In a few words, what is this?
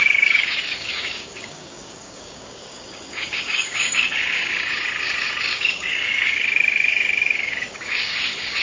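babbler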